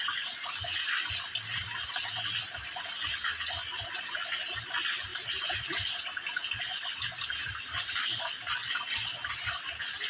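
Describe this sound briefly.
Water dripping and trickling in many thin streams from a mossy rock overhang into a shallow pool: a steady, dense patter of small splashes.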